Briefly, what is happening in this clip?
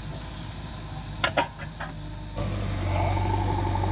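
JCB 3DX backhoe loader's diesel engine running steadily while the backhoe arm digs soil.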